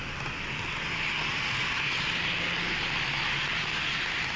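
N-gauge model train running along the track, heard from a camera car riding on it: a steady whirring and rolling noise over a low hum, swelling a little in the middle.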